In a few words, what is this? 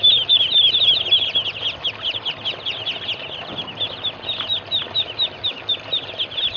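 duckling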